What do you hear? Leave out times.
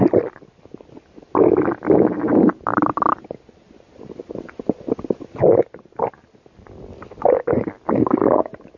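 Stomach growling with hunger.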